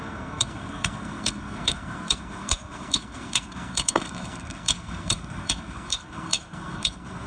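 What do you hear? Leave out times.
A brick hammering a steel paint-roller frame rod flat against concrete to straighten out its bend.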